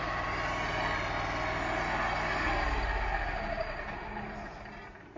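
A motor running steadily under a loud rushing noise; its low note changes about two and a half seconds in, and the whole sound fades away over the last two seconds.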